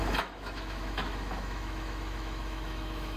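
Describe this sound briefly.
Garbage truck's diesel engine idling steadily.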